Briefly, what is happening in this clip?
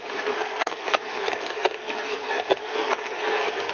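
Motor-driven single-stage axial compressor rig running steadily at 90% of design speed: a constant running noise with a held mid-pitched tone, overlaid by frequent irregular clicks.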